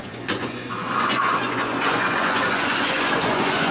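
Elevator car running: a steady low hum comes on right at the start, joined about a second in by a grainy rushing noise that grows slightly louder and holds.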